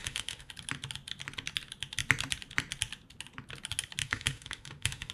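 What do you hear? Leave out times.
Fast, steady typing on a top-mounted KFE CE anodised-aluminium mechanical keyboard with a polycarbonate plate, Gateron KS3 black switches, GMK ABS keycaps and the case foam removed: a rapid run of key clacks with a few short pauses.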